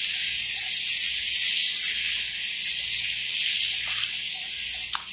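Tiny 1:64-scale RC car's electric motor and gears whirring as it drives over a tile floor: a steady high-pitched hiss.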